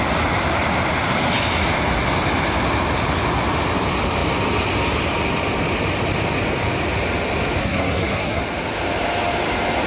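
Steady rush of falling white water, an even roar with no letup.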